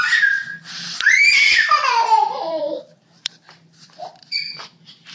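A toddler squealing and shrieking with excitement. There is a short squeal, then a long shriek that falls in pitch, then a few short squeaks near the end.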